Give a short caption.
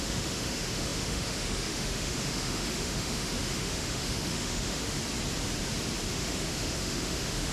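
Steady rushing of water pouring through a small river's spillway, an even, unbroken noise at a constant level.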